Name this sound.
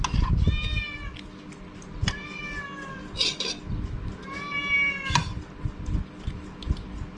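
cat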